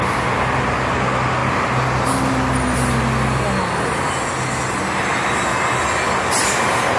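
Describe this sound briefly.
Street traffic with diesel city buses running close by at a bus stop, a bus engine running steadily low down.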